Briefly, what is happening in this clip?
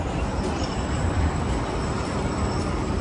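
Steady outdoor city background noise, mostly a low rumble with no distinct events.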